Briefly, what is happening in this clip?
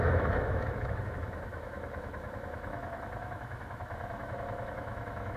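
ATV engine running steadily under throttle as the machine rides along.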